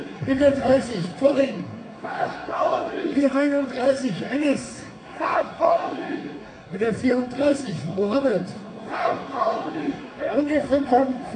mainz: stadion am bruchweg - the city, the country & me: football stadium of fsv mainz 05, south stands
before the football match mainz 05 - hamburger sv, footbal fans of mainz 05, stadium commentator introducing the teams of hamburger sv and mainz 05
the city, the country & me: october 16, 2010
Mainz, Deutschland, 16 October 2010